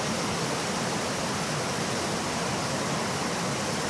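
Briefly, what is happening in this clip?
Mountain stream rushing over boulders in rapids: a steady, loud rush of white water.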